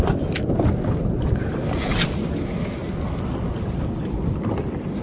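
Steady rumble of wind and water on a small fishing boat at sea, with a couple of light knocks in the first second and a brief hissing rush about two seconds in.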